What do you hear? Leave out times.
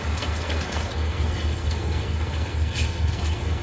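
Steady low rumbling hum of kitchen background noise.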